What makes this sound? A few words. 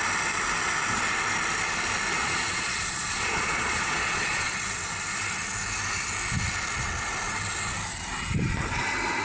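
gas torch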